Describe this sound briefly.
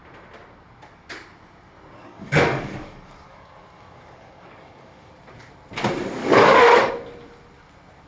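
Subaru STI with a dead engine being rolled by hand into a garage, no engine running: a faint click.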